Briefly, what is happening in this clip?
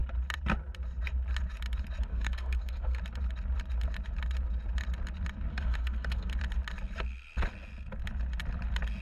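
Mountain bike riding a bumpy dirt trail, heard through a camera mounted low on its suspension fork. A heavy, steady low rumble runs throughout, with frequent sharp knocks and rattles from the bumps.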